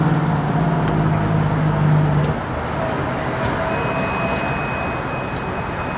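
Motor vehicle engine idling: a low steady hum that cuts off about two seconds in, leaving steady street and traffic noise.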